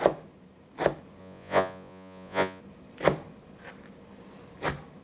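Knife chopping fresh cilantro on a wooden cutting board: about eight separate chops, roughly one every three-quarters of a second, each a sharp knock of the blade on the board.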